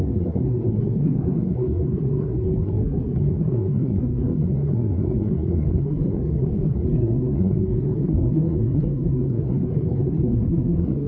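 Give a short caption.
Steady deep roar heard inside the cabin of a Boeing 737-800 in flight after takeoff: its CFM56-7B turbofan engines and the rush of air over the fuselage, unchanging throughout.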